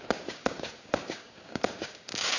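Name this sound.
firework cake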